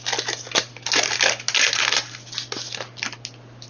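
Plastic packaging crinkling and rustling as it is handled, in irregular bursts that thin out to a few small clicks in the last second or so, over a faint steady low hum.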